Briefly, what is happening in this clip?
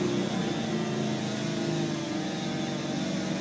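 Two-stroke chainsaw felling a tall conifer.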